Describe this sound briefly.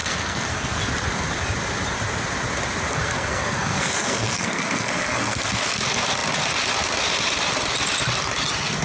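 Model railway trains running past on the layout: a steady rumble of wheels on the rails with a low motor hum.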